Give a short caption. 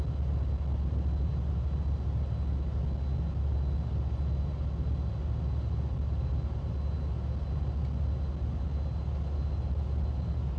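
MCI D4505 motorcoach cruising at highway speed, heard from inside the cabin: a steady, loud low drone of engine and tyre noise.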